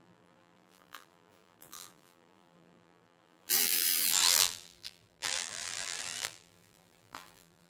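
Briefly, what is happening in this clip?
Workshop work on small steel parts.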